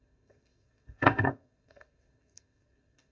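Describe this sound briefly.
Small clicks and scratches of hands working at a CD digipak and its plastic wrap.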